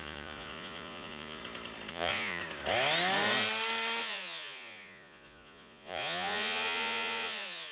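Husqvarna 455 Rancher two-stroke chainsaw engine, with bar and chain off, idling and then revved to high speed twice, each time winding back down to idle. This is a test run after a carburetor rebuild, checking the idle and throttle adjustment.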